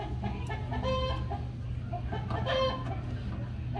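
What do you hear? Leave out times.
Chickens clucking.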